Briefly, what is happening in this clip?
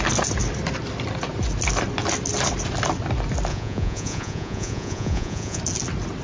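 Crumpled packing paper crinkling and rustling in irregular bursts as a cat rolls and wrestles in it, with a small bell on a feather wand toy jingling on and off throughout.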